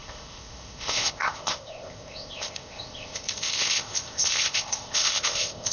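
Bursts of scraping and clicking close to the microphone, the loudest about a second in and a cluster in the second half, with a few faint bird chirps in the background.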